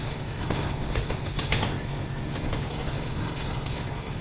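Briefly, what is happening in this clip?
Typing on a computer keyboard: irregular runs of key clicks over a steady hiss.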